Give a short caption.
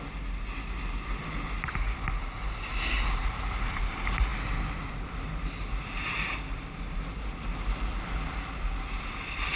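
Skis sliding on packed snow, a steady hiss with scattered sharp clicks and several short louder scraping hisses, with wind rumbling on the microphone underneath.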